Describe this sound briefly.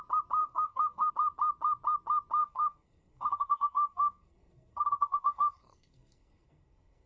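Zebra dove (perkutut) calling in bursts of quick, staccato notes.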